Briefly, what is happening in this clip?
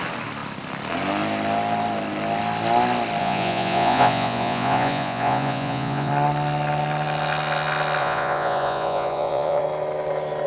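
Half-scale RC biplane's 3W-106 two-stroke gasoline engine idling.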